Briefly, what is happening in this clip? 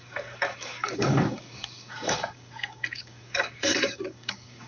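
Irregular clicks, taps and clacks of hard plastic parts as a small toy locomotive is handled and pulled apart on a tabletop, a few louder clacks standing out. A faint steady low hum runs underneath.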